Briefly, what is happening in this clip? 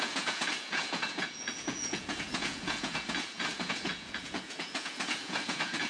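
Intercity passenger train hauled by a PKP Intercity EP09 electric locomotive passing close by, the coach wheels clattering rhythmically over the rail joints.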